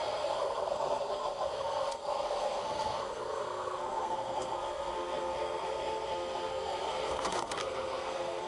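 Telephone dial tone picked up off a telephone test set by a modified Decatur RM-715 X-band doppler radar: a steady, distorted tone under hiss, with a few clicks near the end.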